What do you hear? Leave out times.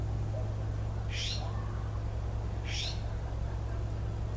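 A bird calling.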